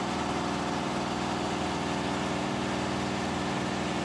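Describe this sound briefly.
Richpeace 12-head flat embroidery machine running steadily on a test stitch-out, its needle heads stitching in a continuous mechanical drone.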